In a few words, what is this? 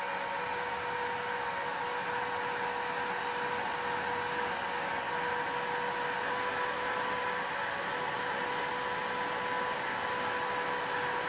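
heat gun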